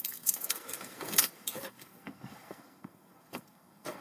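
Car keys jangling and clicking as the key is handled in the driver's seat to start the car, with a sharp click about one and a half seconds in and a last click shortly before the end.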